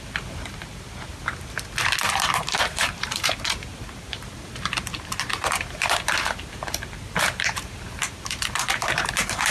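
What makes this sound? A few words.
binder pages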